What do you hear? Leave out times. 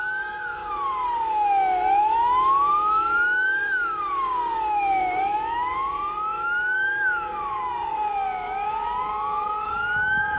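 Warning siren wailing.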